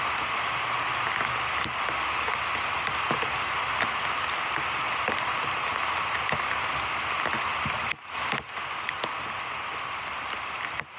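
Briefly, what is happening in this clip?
Heavy rain falling on a creek's surface and the surrounding forest: a steady hiss dotted with many sharp ticks of single drops close by.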